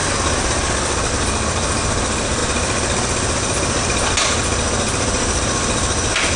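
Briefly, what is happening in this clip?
Honda Trail 110 motorbike's small single-cylinder four-stroke engine running steadily as the bike rides up and stops.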